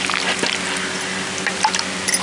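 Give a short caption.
A serving spoon scooping cooked rice and spreading it in a clay pot, making scattered sharp clicks and knocks against the pot. Under it runs a faint steady hum.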